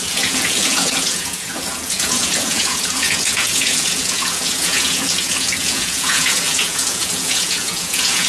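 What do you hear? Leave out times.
Water running steadily from a tap, an even rushing stream.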